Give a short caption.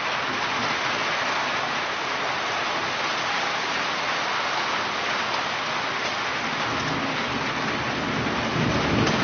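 Steady rain on a corrugated tin roof, with water running and dripping off the roof edge, an even hiss.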